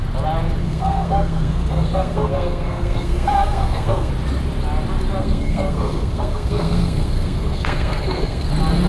Fuxing Rd., Huwei Township - waiting for Baishatun Matsu
Firecrackers and fireworks, Many people gathered at the intersection, Baishatun Matsu Pilgrimage Procession